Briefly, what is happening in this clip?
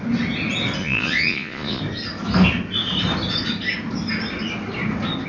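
Portuguese Harlequin canary nestlings chirping, a dense stream of short, high, squeaky begging calls. A few soft bumps sound from the nest.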